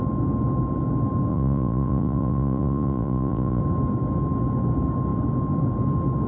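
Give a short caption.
Cabin noise of a Boeing 737 MAX 8 in flight, heard at a window seat beside the wing: a steady roar from its CFM LEAP-1B engines and the airflow, with a constant high tone riding over it.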